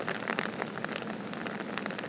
New Paltz, NY, USA - Rain Under Trees
The trees in front of College Hall at SUNY New Paltz are a great gathering area for students to gain some shade from the sun. This recording was taken during a rainy day to capture the natural sounds surrounding College Hall. The recording was taken using a Snowball condenser microphone, under an umbrella, and edited using Garage Band on a MacBook Pro.